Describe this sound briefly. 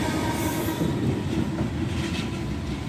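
Merseyrail electric train pulling away.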